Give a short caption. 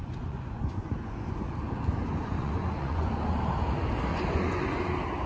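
Street traffic.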